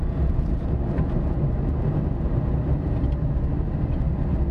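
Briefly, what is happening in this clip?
Steady low road and tyre rumble inside the cabin of a moving BAW Pony S, a small battery-electric city car.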